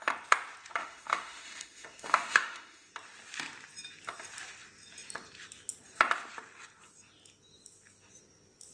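Hands packing spice-coated lemon peels from a glass bowl into a glass jar: irregular clinks and knocks of glass, with the scrape and rustle of the coarse salt-and-spice mix, thinning out over the last few seconds.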